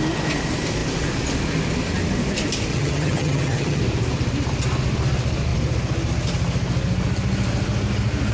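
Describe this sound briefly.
Street traffic, with a motor vehicle's engine running close by.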